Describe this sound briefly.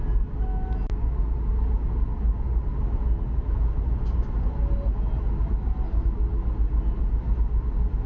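Cabin noise inside a Boeing 737 MAX 8 taxiing after landing. Its CFM LEAP-1B engines are at taxi power and its wheels roll on the taxiway, giving a steady low rumble with faint shifting engine tones.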